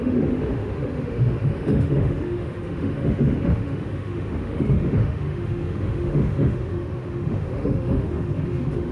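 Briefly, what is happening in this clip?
Detroit People Mover car running along its elevated guideway, heard from inside the car: a steady low rumble of its steel wheels on the rails.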